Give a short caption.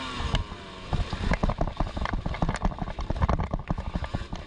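Yamaha Banshee two-stroke twin engine of a racing lawnmower revving hard, rising in pitch under throttle, with the chassis rattling and clattering over rough dirt.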